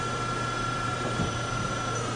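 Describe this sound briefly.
Okuma & Howa Millac 561VA vertical machining center running a program with an empty spindle, its spindle turning at around 1,000 RPM while the axis drives move the table.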